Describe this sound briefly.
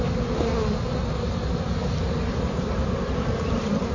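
Honeybees buzzing steadily around an open hive, a droning hum whose pitch shifts slightly as bees fly past.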